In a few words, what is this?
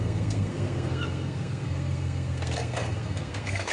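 truck engine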